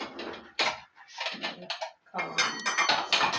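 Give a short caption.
Ceramic plates and bowls clattering and clinking as they are stacked and set on cupboard shelves, in several separate bursts with short pauses between them; a few strikes ring briefly.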